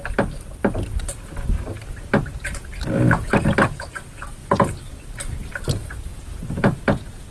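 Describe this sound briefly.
Scattered light knocks and thumps of handling inside a small wooden boat as a longline is hauled in by hand.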